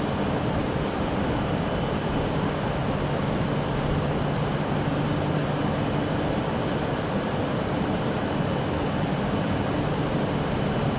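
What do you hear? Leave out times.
Steady running noise of an E5/E6 series Shinkansen train: an even rush with a low steady hum and no sharp events.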